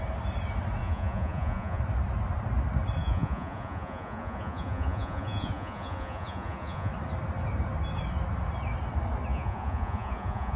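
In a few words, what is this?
bird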